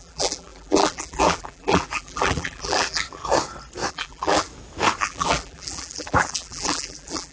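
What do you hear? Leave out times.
Close-miked eating sounds: a person chewing mouthfuls of rice and curry eaten by hand, a quick run of wet mouth clicks and smacks, with fingers squelching rice and curry together between bites.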